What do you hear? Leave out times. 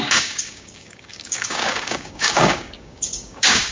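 Irregular knocks and thuds of lumber being set on cut stumps.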